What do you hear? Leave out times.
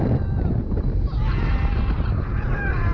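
Rush of wind on a GoPro microphone aboard a moving roller coaster train.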